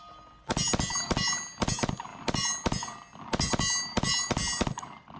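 A Gen 5 Glock 29 10mm pistol fired in a rapid, uneven string of about a dozen shots, starting about half a second in, with a pause before the last shot near the end. Each hit on the steel target rings out with a metallic clang.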